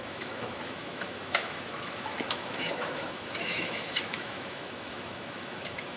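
Fingers picking through chopped rosemary in the plastic bowl of a Cuisinart mini food processor, taking out stray stems: light clicks and crisp rustling, with a sharper tap on the bowl about a second in and a short run of rustling around two and a half to three and a half seconds in.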